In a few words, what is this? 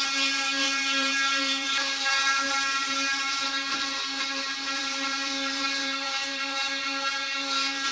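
sanding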